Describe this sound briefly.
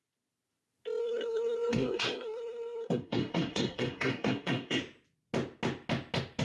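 Telephone ringing while a call is being transferred.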